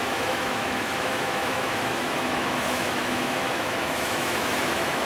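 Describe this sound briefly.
Steady rushing noise with a faint, even hum underneath, from a river cruise ship lying in a concrete lock chamber with its machinery running and water moving around the hull.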